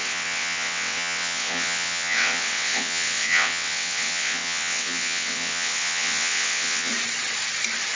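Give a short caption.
Onion-tomato masala sizzling steadily in hot oil in a metal kadhai, stirred with a metal spatula that scrapes against the pan now and then.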